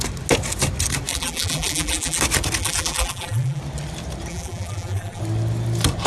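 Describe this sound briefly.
Knife cutting into a moonfish.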